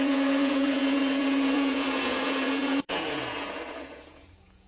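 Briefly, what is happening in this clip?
Bajaj Popular mixer grinder running at full speed, grinding chopped ginger, garlic and tomato into a wet paste, with a steady high motor hum.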